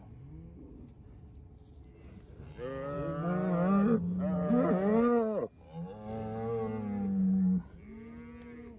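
Cattle mooing: faint low calls at first, then a run of long, loud moos starting about two and a half seconds in, and a shorter moo near the end.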